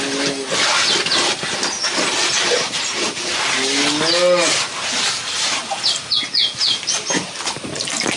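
Cow mooing: a short call near the start and a longer one about three and a half to four and a half seconds in, its pitch rising and then falling.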